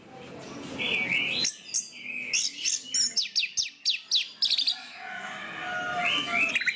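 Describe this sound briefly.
Orange-headed thrush singing loudly.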